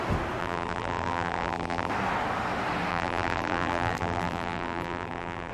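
Road traffic on a busy city street: vehicles driving past close by, a steady rush of tyre and engine noise that swells in the middle and eases off near the end.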